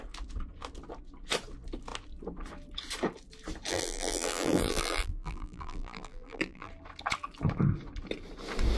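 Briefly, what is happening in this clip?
Close-miked eating of cooked red snow crab: shell crackling and crunching, meat torn from the shell, and chewing, in many quick crackles broken by a few longer, louder stretches of noise.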